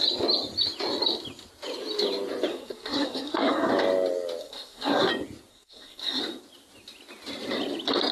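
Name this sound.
livestock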